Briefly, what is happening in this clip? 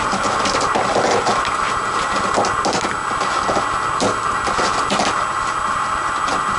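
A raccoon's claws scrabbling and scratching on a sisal-rope cat-tree post as it climbs.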